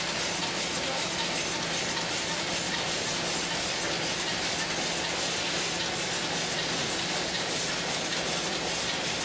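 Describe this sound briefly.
Automatic cartoning machine with a bottle turntable running steadily: a dense, even clatter of rapid clicks over a faint low hum.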